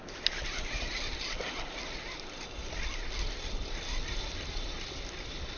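Baitcasting reel being cranked, its gears whirring and clicking as line is reeled in, over a low rumble of wind on the microphone. A sharp click comes about half a second in.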